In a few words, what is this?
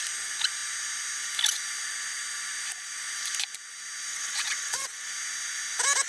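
small motor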